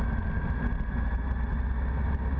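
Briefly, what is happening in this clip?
Honda CBR1100XX Blackbird's inline-four engine running steadily while riding, under a heavy continuous rumble of wind and road noise on the bike-mounted camera.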